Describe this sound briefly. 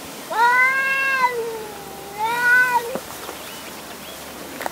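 Cat yowling in a face-off with another cat: three long, drawn-out yowls, the third the loudest, with a lower moan trailing between and after them.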